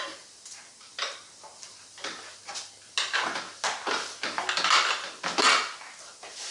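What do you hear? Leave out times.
PowerBlock adjustable dumbbells clanking and rattling as they are lifted off the floor and settled onto the thighs.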